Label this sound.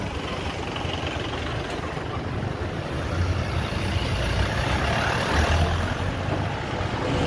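motorcycle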